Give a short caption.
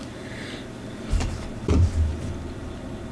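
Computer mouse being handled on a workbench.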